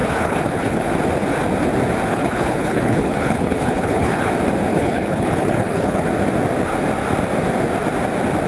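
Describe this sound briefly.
Onboard sound of a Skyhunter 1.8m RC plane in flight: a steady, loud rush of wind over the camera mixed with the drone of its motor and propeller.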